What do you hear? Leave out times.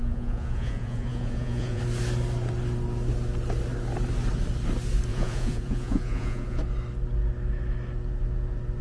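A steady low hum.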